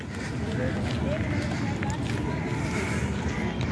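Wind buffeting the microphone: a steady, loud low rumble with faint voices of people in the background.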